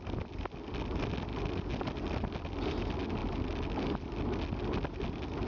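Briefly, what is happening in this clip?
Wind rushing over the microphone of a bicycle-mounted camera, with tyre and road rumble from riding on a tarmac lane: a steady, deep noise.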